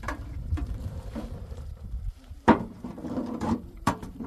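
Metal ladle clinking and scraping against a cooking pot and a tin can while liquid is ladled, a series of sharp knocks, the loudest about two and a half seconds in.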